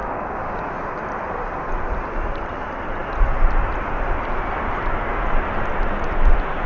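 Jet airliner's engines heard as a steady rushing noise that slowly grows louder and brighter as the aircraft approaches, with a low rumble swelling near the end.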